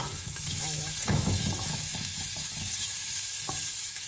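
Shrimp frying with a steady sizzle while a wooden spatula stirs them in a nonstick pan, scraping and knocking against the pan a few times, the loudest knock about one and a half seconds in.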